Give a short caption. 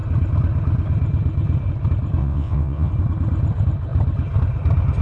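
Harley-Davidson Sportster Forty-Eight's air-cooled V-twin running at low speed while the bike is ridden slowly: a steady, loud, low engine note made of rapid, even pulses.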